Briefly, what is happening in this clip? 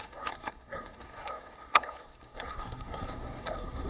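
Handcycle rolling onto a sandy dirt road.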